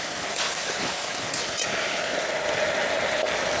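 Shallots, capsicum and green chillies sizzling in sauce in a wok, with a few clicks and scrapes of a metal spatula against the pan.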